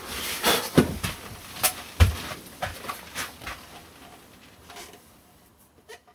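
Handling noises as an electric guitar is moved about: rustling and a scatter of light knocks and clicks, the loudest a dull thump about two seconds in, fading away near the end.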